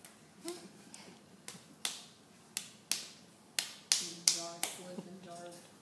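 A lump of wet clay patted and slapped between the hands, several sharp smacks at irregular intervals, most of them in the second half.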